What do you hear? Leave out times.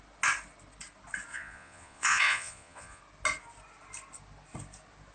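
A small utensil scraping and tapping against a glass baking dish while spreading chopped green onions and tomato: a few scattered sharp clicks and soft scrapes.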